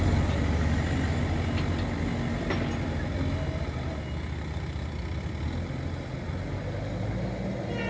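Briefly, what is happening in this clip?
JCB backhoe loader's diesel engine running and revving up as it works the hydraulics.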